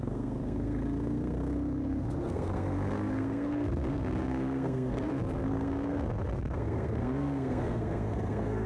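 Yamaha dirt bike engine running under way. It holds steady revs for about two seconds, then the revs rise and fall several times.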